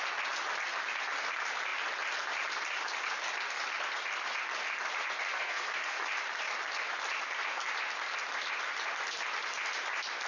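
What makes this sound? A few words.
audience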